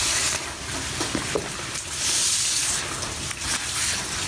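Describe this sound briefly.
Rain and running water splashing over a flooded concrete floor, a steady wash of water with drips and small splashes throughout and louder surges now and then.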